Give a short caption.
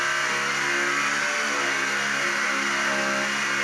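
Handheld corded electric drill boring a Euro hinge cup hole in a laminated board, the motor running continuously as the bit cuts slowly.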